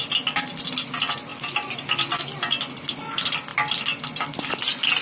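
Fenugreek seeds frying in hot oil in a stainless steel kadai: a steady sizzle made of many small crackling pops.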